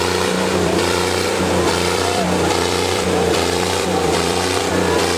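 Tractor engine running steadily and evenly, with a pulsing beat.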